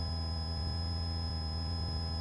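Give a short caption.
Steady electrical hum with a constant high-pitched whine and several other unchanging tones underneath, at a low level.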